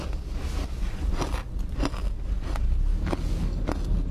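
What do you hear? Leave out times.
Close-up crunching and chewing of shaved ice dusted with milk powder: dense, sharp, crackly crunches as mouthfuls of ice are bitten and chewed. A steady low rumble runs underneath.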